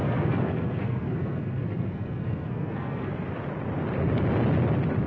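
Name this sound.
explosions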